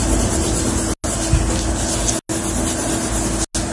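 Pencil rubbing and scratching on paper as a flashcard drawing is coloured in, with the sound cutting out briefly about every second and a quarter.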